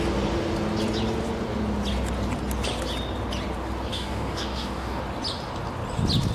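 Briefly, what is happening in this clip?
Birds chirping in short, scattered calls over a steady low background rumble.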